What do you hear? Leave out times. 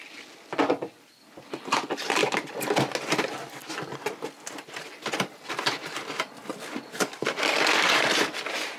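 Cardboard shipping box being opened: packing tape slit with a knife and pulled off the cardboard in irregular scrapes and rips.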